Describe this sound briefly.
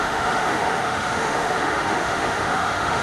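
Whirlpool front-loading washing machine running, on a machine that fails to spin.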